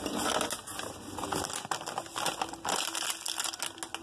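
Crinkling of a foil Lay's potato-chip bag as it is picked up and turned over in the hand, in irregular crackles with a few louder ones.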